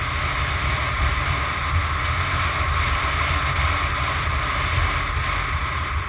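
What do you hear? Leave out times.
Motorcycle on the move: wind rushing over the camera's microphone, with a low rumble of the engine and road underneath, steady throughout.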